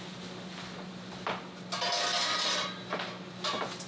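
Cookware being handled out of sight: a single metal knock about one and a half seconds in, then a brief clatter and a few light knocks, over a faint steady hum.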